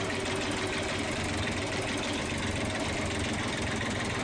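Yacht's inboard marine diesel engine running steadily and loudly with a fast, even knock, heard close up in its open engine box.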